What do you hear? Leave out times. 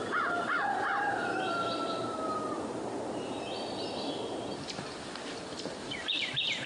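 Wild birds calling over a steady outdoor background.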